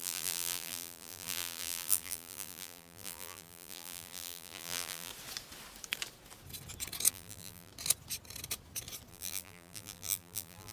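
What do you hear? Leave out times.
Rustling in dry leaves and brush.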